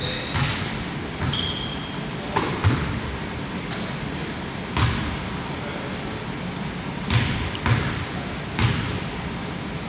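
A basketball bouncing on the court in about eight irregular thuds, with several short, high sneaker squeaks in between.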